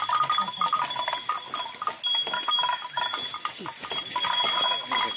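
Herd of Bali cattle moving about in a pen: many short knocks and clinks, with a steady thin high tone behind.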